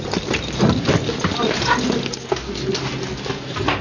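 Footsteps on the wooden treads of a stairway going down into a stone tomb shaft: a run of irregular knocks, with indistinct voices in the background.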